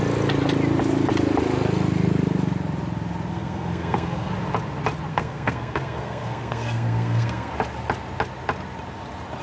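A cleaver chopping fried beef on a wooden chopping block: a quick series of sharp knocks in the second half, a few a second. Before that, a low engine rumble dominates.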